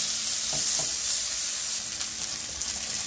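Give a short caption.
Chilli paste and onions sizzling steadily in hot oil in a wok. A wooden spatula stirs them, scraping the pan a few times.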